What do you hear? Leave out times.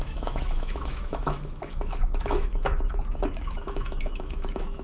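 Water being poured into a bowl, with continuous irregular splashing and dripping as the bowl fills up to the brim.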